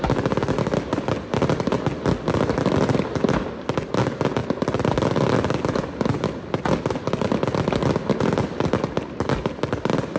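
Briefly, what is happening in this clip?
Fireworks display in full barrage: a dense, continuous run of bangs and crackling from many shells bursting at once.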